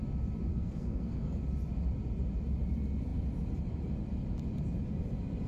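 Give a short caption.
Cabin noise of an Airbus A321neo with its Pratt & Whitney geared turbofans, a steady engine and airflow rumble on final approach.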